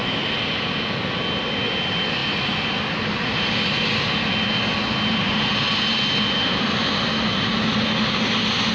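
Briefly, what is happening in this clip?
Boeing 777F freighter's GE90 jet engines at taxi power: a steady low hum with a thin high whine, slowly growing louder as the jet rolls nearer.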